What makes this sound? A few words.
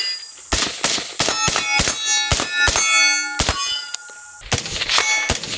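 rifle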